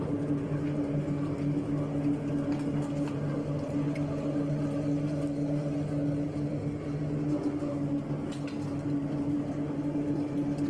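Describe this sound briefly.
Electric meat grinder running steadily with a constant motor hum while chunks of raw meat and fat are fed in and minced, with scattered short clicks.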